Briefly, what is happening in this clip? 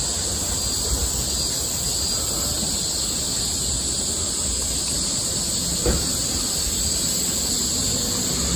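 Steady outdoor background of distant traffic rumble and hiss, with a few faint knocks.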